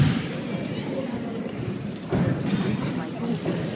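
A basketball bounced on a hardwood gym floor, a sharp echoing bounce just after the start, as a free throw is lined up; low voices murmur in the hall the rest of the time.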